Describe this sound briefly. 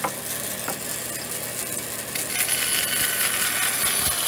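36-inch band saw running, its blade cutting furniture-grade pine boards, with a steady hum and a high ringing tone.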